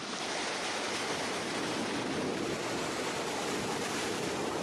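Small waves breaking and washing up a sandy beach at the water's edge: a steady rushing surf.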